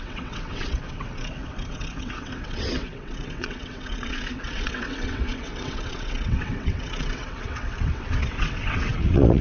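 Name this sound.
bicycle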